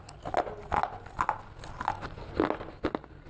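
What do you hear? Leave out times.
Broken pieces of fired clay being bitten and chewed: many irregular, sharp crunches as the brittle fragments snap and grind between the teeth.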